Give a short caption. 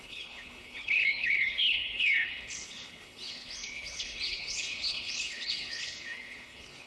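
Small birds chirping and singing.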